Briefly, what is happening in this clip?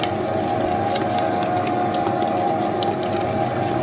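Spiral dough mixer running, a steady motor hum with several tones, as its hook kneads a soft 70%-hydration dough. Scattered light clicks sound over the hum.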